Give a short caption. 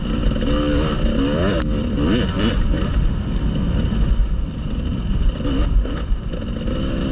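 Enduro motorcycle engine running under changing throttle, its pitch rising and falling again and again, over a steady low rumble.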